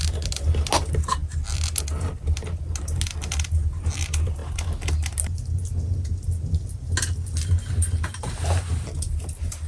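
Caulking gun being worked by hand to lay a bead of sealant along a wooden skylight frame: a string of light clicks and ticks from the trigger and plunger, with one sharp click about a second in. Near the end a wooden stick scrapes lightly as the sealant is smoothed.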